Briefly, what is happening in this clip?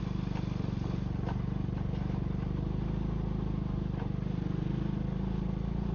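Honda Biz 100 underbone motorcycle's single-cylinder four-stroke engine running steadily at cruising speed while riding.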